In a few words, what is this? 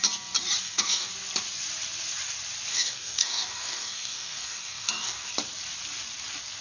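stir-frying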